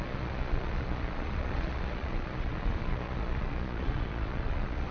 Walking through the Street, Environmental sounds, Motorcycle sound, Traffic Sound, Binaural recordings, Zoom H4n+ Soundman OKM II